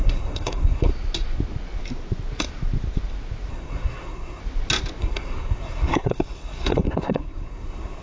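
Irregular sharp clicks and knocks from a fly rod and reel being handled in an aluminium boat, with a cluster of louder knocks a little past the middle, over a steady low rumble.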